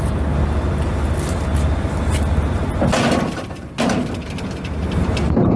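Low, steady idle of the box truck's International DT466 turbo diesel, broken about halfway through and again near the end by loud bangs and rattles like a truck door being worked.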